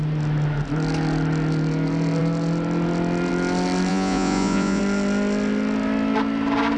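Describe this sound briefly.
Toyota MR2 race car's engine heard on board at racing speed.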